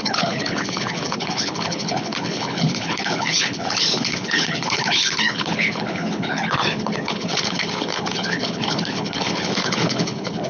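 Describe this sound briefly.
A bristle paintbrush scrubbing small steel engine parts (gears, valves, bolts) in a shallow tray of liquid: wet swishing.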